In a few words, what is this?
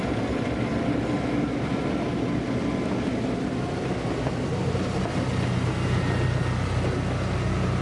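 train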